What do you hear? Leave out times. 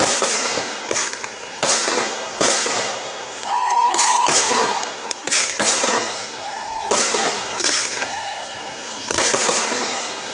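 Aerial fireworks display: a rapid, irregular string of shell bursts and sharp bangs, with crackling between them.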